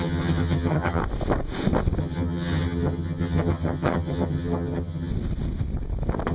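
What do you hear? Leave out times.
Wind buffeting the microphone aboard a sailing yacht under way in a fresh breeze, with the sea rushing past the hull; a voice comes through faintly now and then.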